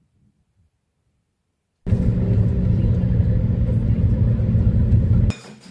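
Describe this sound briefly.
Steady low rumble of a moving car heard inside the cabin: engine and road noise.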